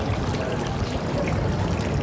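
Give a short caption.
Water pouring steadily into the stone trough of a town fountain, with faint voices of passers-by underneath.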